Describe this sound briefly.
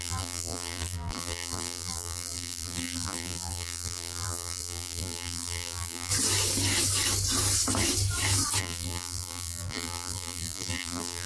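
Raw sticky rice being dry-roasted in a wok and stirred nonstop with a wooden spatula: a continuous dry rustling hiss of grains sliding over the metal, with frequent scrapes and now and then a sharper knock of the spatula against the pan. This is the slow dry-roasting stage of making toasted rice powder, the grains still pale.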